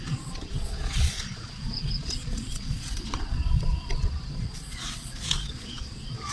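Leafy vines rustling and swishing as they are handled and piled over a pit, in a few separate bursts, over a constant low rumble and a steady high insect drone.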